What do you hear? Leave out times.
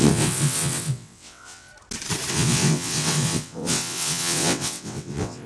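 Groceries and food containers being handled in an open refrigerator.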